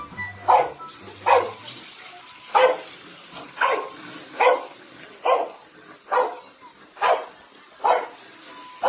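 A bulldog barking over and over, about one short bark a second, at a light-up toy race car running along its track.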